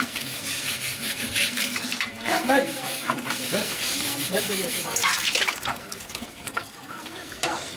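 A china plate scraping against the inside of a large aluminium cooking pot as cooked goat mutton is scooped out of it, with a few sharper scrapes and knocks.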